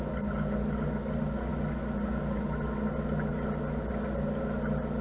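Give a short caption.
Motor cruiser's engine running steadily while the boat cruises slowly on calm water, an even hum that holds the same pitch and level throughout.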